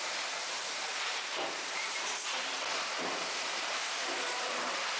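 Steady rushing machine noise of a 50 kg bag filling and closing line running, with a few faint knocks.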